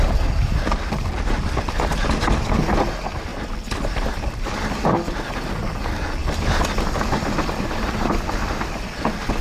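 Downhill mountain bike descending a dry, rocky dirt trail: tyres crunching over loose rock and dirt, with frequent knocks and rattles from the bike, over a steady low rumble of wind on the microphone.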